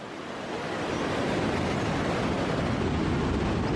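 Steady rushing of a waterfall: a dense, even roar of falling water. It starts a little quieter and builds to full strength over the first second or so.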